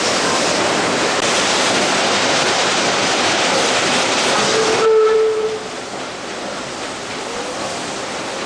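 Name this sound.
rushing water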